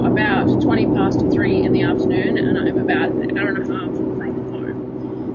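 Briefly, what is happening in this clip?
Steady drone of a car's engine and tyres heard inside the moving cabin, with a woman's voice over it.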